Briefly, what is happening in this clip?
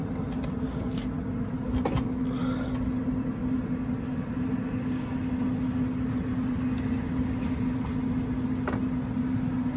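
Steady low mechanical hum with one constant tone over a low rumble, with a few faint light taps.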